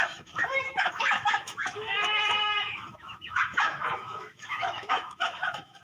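Farmyard animals calling: a run of short calls, then one longer drawn-out call about two seconds in, with scattered clicks and knocks.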